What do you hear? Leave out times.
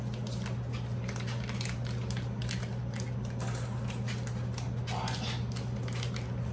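Kitchen counter work by hand: scattered light clicks and taps of utensils and food handling.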